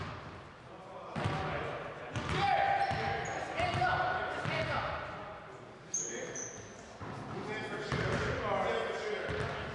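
Players' voices calling out and talking, echoing in a large gymnasium during a stoppage in a basketball game, with several sharp knocks of a basketball bouncing on the hardwood floor.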